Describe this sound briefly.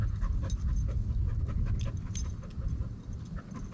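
A dog panting, with scattered light clicks over a steady low rumble.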